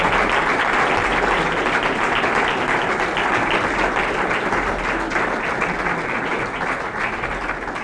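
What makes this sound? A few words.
applause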